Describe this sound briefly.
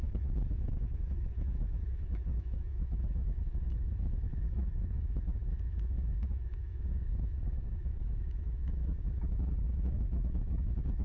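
Wind and heavy rain on an outdoor camera microphone.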